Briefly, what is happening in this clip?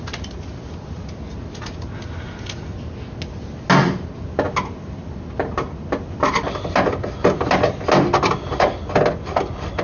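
Handling clicks and knocks from a wire being bent and fitted inside a metal breaker panel.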